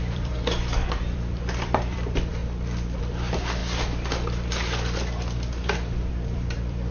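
Trading-card packs and their box being handled and torn open: scattered crinkles, rustles and light clicks over a steady low hum.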